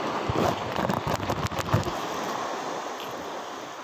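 Surf washing steadily on the shore. In the first two seconds, a quick run of clicks, knocks and rustles comes from hands handling a caught fish right at the phone.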